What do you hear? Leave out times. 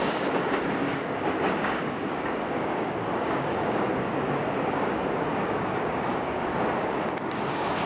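R160 subway train with Alstom propulsion pulling out of the station.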